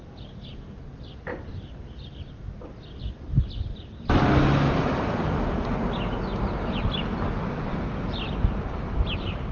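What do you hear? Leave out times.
Small birds chirping repeatedly in short, quick bursts.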